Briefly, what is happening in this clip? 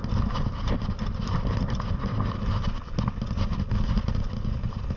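Continuous low rumble of riding downhill over rough ground: wind buffeting the microphone, with a steady clatter of small knocks and rattles.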